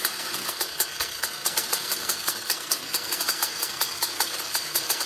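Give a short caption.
Enduro dirt bike engine running near idle with rapid, even firing pulses, its revs wavering up and down a little: the throttle cable is broken.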